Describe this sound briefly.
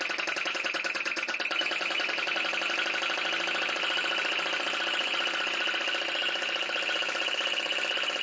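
PM Research Solar Engine No. 3 flame-licker (vacuum) engine running steadily at speed, a rapid even mechanical clatter from its piston and flame valve as the spirit-burner flame is drawn into the cylinder.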